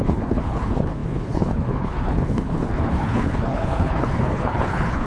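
Wind buffeting the microphone of a bicycle-mounted camera as the bike rides along, with rolling road noise underneath.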